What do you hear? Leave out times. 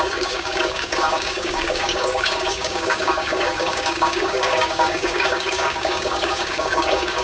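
Water pouring steadily from the spouts of wash-house fountains into water-filled stone basins, a continuous splashing with no pause or change.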